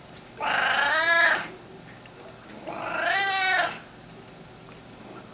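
Domestic cat meowing twice, two drawn-out meows of about a second each, roughly two seconds apart, each rising and then falling in pitch.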